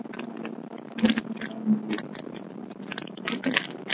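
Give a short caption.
Car driven hard through an autocross course, heard from inside the car.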